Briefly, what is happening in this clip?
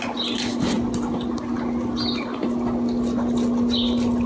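Dog eating soft raw food from a stainless steel bowl: faint wet chewing, licking and clicking.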